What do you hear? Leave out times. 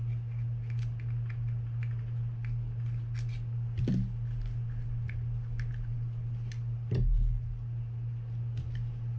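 Small scattered clicks and ticks of a mini screwdriver and metal screws being worked on a Penn Spinfisher 550SSG spinning reel's body, with three louder knocks of tools or the reel set down on the bench.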